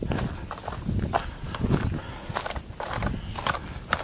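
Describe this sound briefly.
Footsteps of a hiker walking on a dirt trail, with scattered sharp scuffs and knocks from handling the camera.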